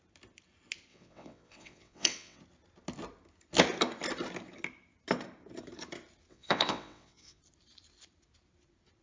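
Hands working on small wooden player-piano pouch blocks at a workbench, pulling out an old leather pouch: scattered clicks and light knocks of wood on the bench, with a scraping, rustling stretch of about a second near the middle.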